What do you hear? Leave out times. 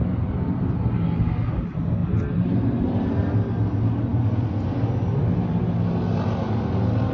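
Car engines running, a loud, steady engine noise throughout.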